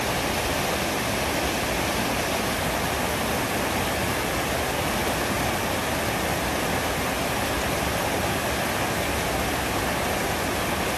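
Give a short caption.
A small river swollen by heavy rain, running fast and pouring over a low step in its concrete channel.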